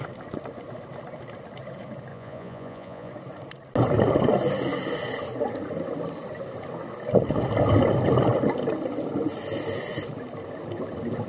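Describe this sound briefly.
Scuba diver breathing through a regulator underwater: several long surges of exhaled bubbles, with short hissing intakes of breath between them.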